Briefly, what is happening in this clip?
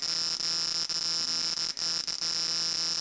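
Spark from an ignition coil marked as bad, driven by a coil tester across a half-inch gap: a steady, high-pitched electric buzz of rapid sparks.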